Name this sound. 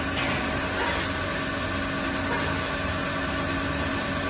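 spray gun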